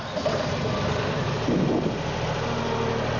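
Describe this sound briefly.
Ingersoll-Rand DD-32 tandem drum roller's diesel engine running steadily, its note shifting a couple of times as the machine is driven.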